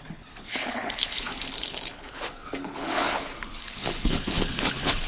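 Water running from a tap into a sink, getting louder about half a second in, with light knocks and clatter near the end.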